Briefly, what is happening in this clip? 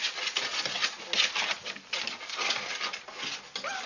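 A litter of English springer spaniel puppies scrambling over one another and chewing at a hand in straw bedding: dense rustling and scratching with a few small whimpers.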